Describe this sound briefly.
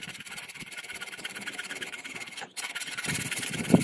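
Hand file rasping back and forth across a cast brass habaki (the blade collar) held in a bench vise.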